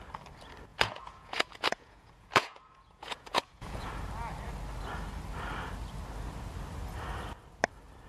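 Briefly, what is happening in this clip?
Nerf foam-dart blasters being fired during play.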